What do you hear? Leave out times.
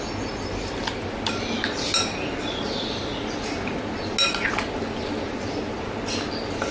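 Metal spoon clinking against a glass mixing bowl while stirring a creamy curd salad.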